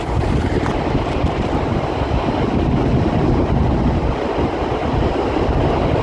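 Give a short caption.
Steady rushing of a waterfall pouring over its brink in winter, a dense, even wash of water noise.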